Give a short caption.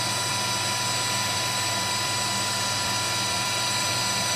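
Parkside PHLGA 20-Li A1 cordless hot air gun's fan motor running steadily at full power, a constant airy rush with a whine.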